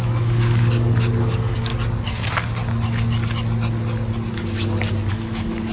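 Shih Tzu panting and sniffing in the grass, over a steady low drone.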